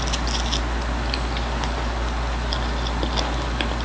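A person eating instant noodles with chopsticks at close range: chewing, with small scattered mouth clicks, over a steady low hum.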